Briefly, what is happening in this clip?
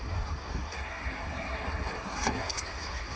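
A couple of light clicks from a grey plastic wiring-harness connector being unplugged and handled, over a steady low rumble.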